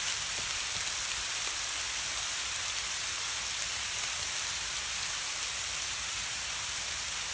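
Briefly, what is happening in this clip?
Steady rain falling, an even hiss with a few sharp ticks of drops.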